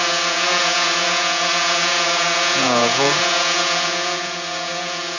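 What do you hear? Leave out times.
DJI Phantom 3 Advanced quadcopter hovering, its four motors and propellers giving a steady multi-tone whine, a bit louder than usual because it is carrying the weight of an attached flashlight.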